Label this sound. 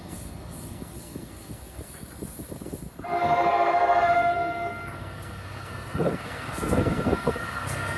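train horn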